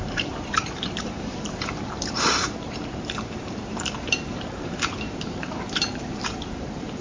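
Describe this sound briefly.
Close-up eating sounds of spaghetti carbonara: chewing and slurping of noodles, with small clicks and smacks of spoons and forks throughout.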